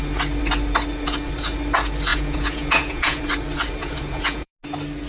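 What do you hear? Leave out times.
Steel spoon scraping and clicking against a plate while stirring dry spice powders together.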